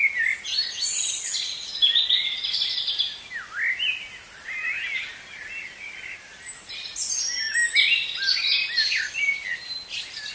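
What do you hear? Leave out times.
Wild birds chirping and singing, many short high calls and quick falling notes overlapping without a break.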